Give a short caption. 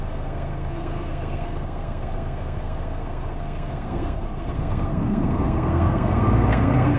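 Diesel engine of a 2005 Isuzu Erga city bus with a manual gearbox, heard from inside the bus: a steady idle.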